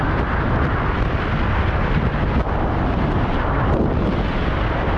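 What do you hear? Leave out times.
Freefall wind rushing over a skydiver's helmet camera microphone.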